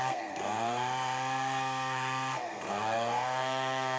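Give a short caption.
Stihl 070 two-stroke chainsaw ripping a log lengthwise under load.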